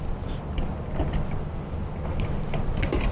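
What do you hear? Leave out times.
Scattered faint clicks and ticks of a T25 Torx hand screwdriver backing small screws out of a plastic motorcycle speaker grill, with screws and grill pieces being handled.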